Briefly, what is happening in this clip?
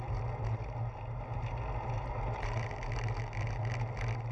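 Wind noise and road vibration picked up by a handlebar-mounted action camera on a moving bicycle: a loud, steady low rumble, with occasional sharp clicks and knocks from bumps in the path.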